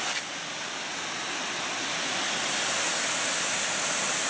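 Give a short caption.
Steady rushing of a mountain stream spilling over small rock cascades into pools, at its usual gentle flow.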